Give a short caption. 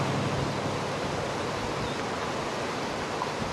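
Rushing floodwater of a swollen river.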